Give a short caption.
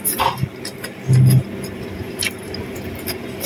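A person eating rice and fish with her hand: scattered soft clicks and smacks of chewing.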